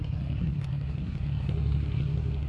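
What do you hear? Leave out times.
Tractor diesel engine running steadily at a constant speed, with a couple of dull thuds from a hoe chopping into wet mud.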